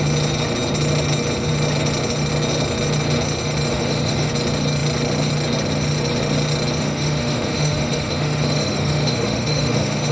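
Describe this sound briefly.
South Bend Model A lathe running under its electric motor and belt drive while taking a light finishing facing cut across a 1.5 in nut threaded onto the spindle. A steady machine whine with a low hum that throbs at an even rhythm.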